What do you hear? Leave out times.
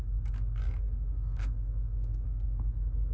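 The 2023 BMW M5 Competition with its twin-turbo 4.4-litre V8 running steadily, a constant low rumble with no revving.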